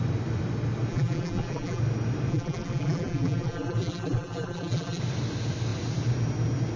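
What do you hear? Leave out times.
DMG MORI DMU125P five-axis machining center running with a steady low hum. It is not cutting: a touch probe is in the spindle.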